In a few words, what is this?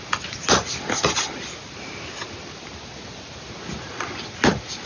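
playing cards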